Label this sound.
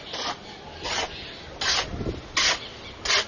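knocking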